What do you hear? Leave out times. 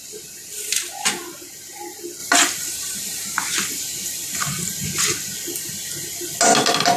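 A ladle stirring whole spices in oil in a kadhai, scraping and clinking against the pan.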